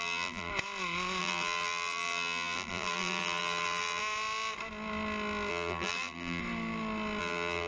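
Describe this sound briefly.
Ferrari 360 Challenge Stradale's V8 exhaust, heard right at the twin tailpipes: it runs steadily.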